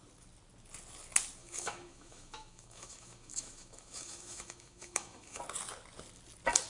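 Bubble wrap crinkling and rustling as it is handled and pulled off metal brackets, with several sharp crackles.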